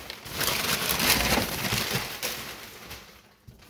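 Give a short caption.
Crumpled brown kraft packing paper rustling and crinkling as a hand digs through it, in long stretches broken by a few short pauses.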